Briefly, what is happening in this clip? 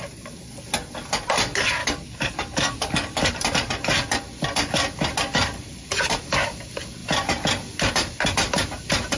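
A spatula stirs and turns fried rice in a hot nonstick skillet, making irregular scraping and tapping against the pan over a steady sizzle.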